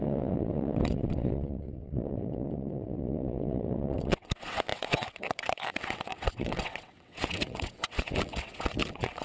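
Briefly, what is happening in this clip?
Wind buffeting the microphone of a foot-mounted GoPro Hero2 as the jumper descends under an SF-10A round parachute, a loud low rumble.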